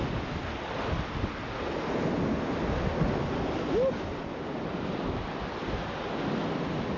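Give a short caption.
Whitewater rapids rushing and splashing around a kayak running through them, heard up close from the boat, with paddle strokes in the water and wind noise on the microphone.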